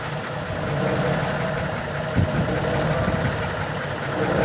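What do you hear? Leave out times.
Tatra 813 heavy truck's air-cooled V12 diesel running steadily at idle.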